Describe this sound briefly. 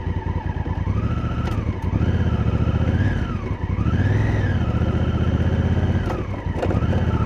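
Honda Africa Twin's parallel-twin engine, recorded on board while riding, its revs rising and falling with throttle and gear changes.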